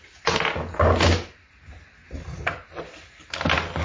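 Handling knocks as a plastic electric fan and its wire guard are set down and moved on a wooden workbench: a handful of short clatters and thunks, loudest about a second in.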